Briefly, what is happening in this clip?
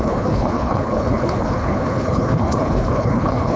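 Car driving, heard from inside the cabin: steady engine and tyre noise.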